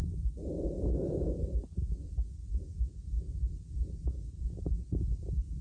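Neck pulse and breathing heard through a stethoscope: repeated low thumps of the pulse, with one breath near the start lasting about a second.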